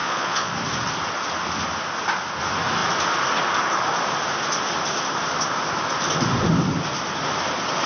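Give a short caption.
Heavy rain pouring down steadily in a storm, with many sharp ticks of drops striking surfaces.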